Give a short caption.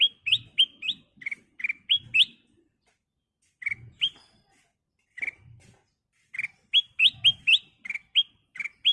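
Ruby-throated bulbul (kutilang emas) singing.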